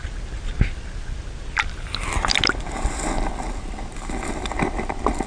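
Camera in a waterproof housing being dipped into a shallow creek: a few sharp clicks and knocks against the housing, the loudest about one and a half seconds in and a quick cluster about a second later, then a faint crackling fizz of water around the submerged housing with a couple of small ticks.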